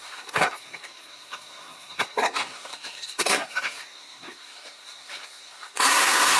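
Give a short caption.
A table saw cutting wood.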